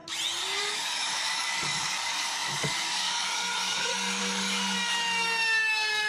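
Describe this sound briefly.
Handheld trim router running and cutting into a wooden panel: a high motor whine over a loud hiss of cutting.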